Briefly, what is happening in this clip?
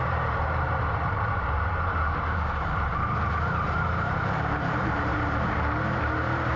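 A dirt-track modified's GM 602 crate small-block V8, heard loud from inside the cockpit at racing speed.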